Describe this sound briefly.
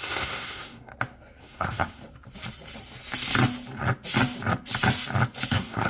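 Steel rasp tool worked in and out of a puncture hole in a car tire's tread, scraping against the rubber to clean and enlarge the hole before plugging. A few separate scrapes come first.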